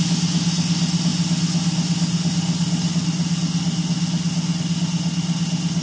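MR-1 gantry CNC mill's spindle running a small two-flute end mill through aluminum, with mist coolant spraying: a steady hum under an even hiss, unchanging throughout.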